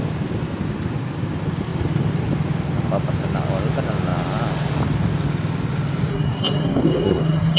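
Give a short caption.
City traffic heard from a moving vehicle.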